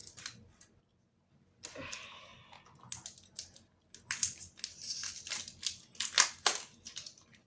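Plastic wrapping layer of an LOL Surprise ball being peeled off and crinkled by hand: irregular crackles and rustles, with a brief pause about a second in.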